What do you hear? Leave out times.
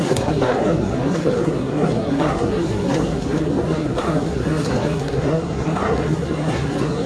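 Non-woven dental bib making and folding machine running: a steady mechanical hum with a continuous clatter of many light clicks from its rollers and cutting and folding mechanism.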